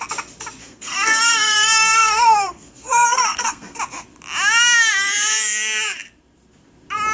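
Infant girl fussing and crying in high-pitched wails, several in a row with short pauses between, the two longest lasting over a second each.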